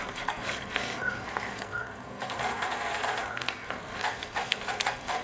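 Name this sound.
paper wrapping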